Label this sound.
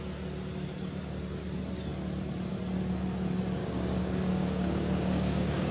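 engine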